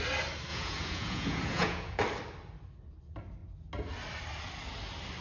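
A 6-inch taping knife scraping across joint compound in two long strokes of about two seconds each, with a sharp click between them about two seconds in.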